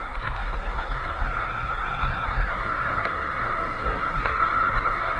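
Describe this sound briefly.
Electric scooter riding along a paved road: wind buffeting the microphone, a steady high whine from the motor, and scattered small clicks and rattles from the handlebar over bumps.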